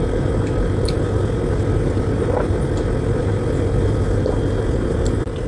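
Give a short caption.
A person drinking thick blended orange, banana and pineapple juice from a mug, with faint swallowing and wet mouth sounds over a steady low room hum.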